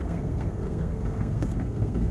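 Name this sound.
vehicle engine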